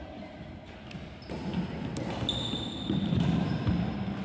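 Badminton rally on a wooden indoor court: sharp racket strikes on the shuttlecock, a high shoe squeak about halfway through, then footfalls thudding on the floor as a player lunges.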